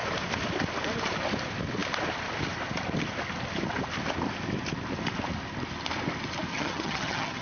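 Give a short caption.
Water and live catfish pouring out of a stocking truck's rear hatch and splashing into a lake: a steady gush and splash of water, with many small splashes.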